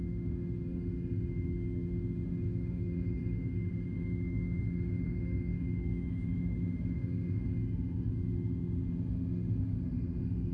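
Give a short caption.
Jet airliner engines at takeoff power, heard from inside the cabin: steady, loud low engine noise with a few held tones.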